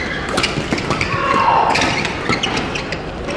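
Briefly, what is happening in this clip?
Badminton doubles rally: a string of sharp racket-on-shuttlecock hits at irregular intervals, with short squeaks of players' shoes on the court mat.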